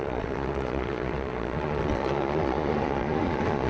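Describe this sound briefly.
Steady on-deck sound of a sportfishing boat at sea.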